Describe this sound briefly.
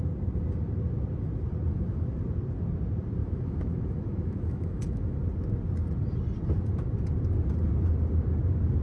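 Steady low roar inside an Airbus A321 airliner's cabin.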